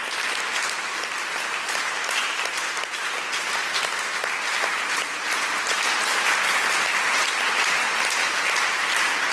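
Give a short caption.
Audience applauding.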